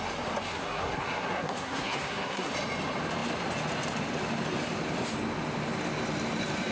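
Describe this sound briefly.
Passenger train rolling slowly past close by, its wheels clicking over rail joints.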